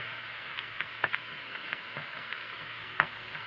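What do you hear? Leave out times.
Donkey cart on the move at a walk: faint, irregular small clicks and creaks from the cart and the donkey's hooves, a few of them sharper, over a low steady hum.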